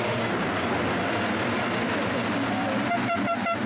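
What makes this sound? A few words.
motocross bikes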